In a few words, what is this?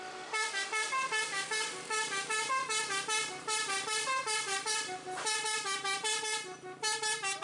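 bus horn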